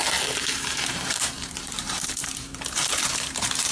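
Clear adhesive tape being peeled off the edges of a watercolour sheet on a wooden board and handled, giving irregular crackles, the sharpest about one and a half seconds in.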